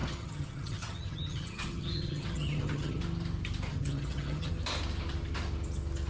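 A motor running with a steady low hum that grows louder toward the end, with a few scattered knocks and a couple of short bird chirps about one to two seconds in.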